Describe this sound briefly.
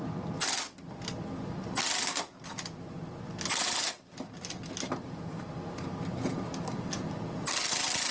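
Cordless impact wrench (Milwaukee M18 Fuel 2763-20) hammering in six short bursts.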